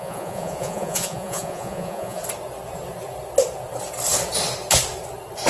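Kitchen work at a cutting board: a few irregular sharp knocks and clicks of a knife and utensils, with a short scrape, the loudest knock about four and a half seconds in, over a steady background hum.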